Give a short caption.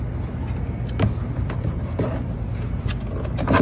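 Puppy claws and paws scrabbling and knocking on a hollow plastic toy slide: scattered light taps and scrapes.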